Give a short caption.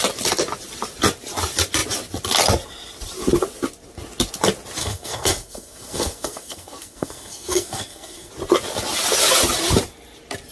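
A cardboard shipping box being opened by hand: packing tape tearing and cardboard flaps scraping and crinkling in irregular bursts.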